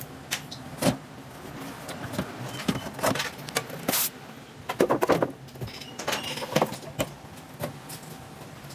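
Metal rack-mount unit being pulled out of and pushed back into a flight-case equipment rack: scattered clicks and knocks of metal on metal, a short scrape about three and a half seconds in, and a burst of clatter just after.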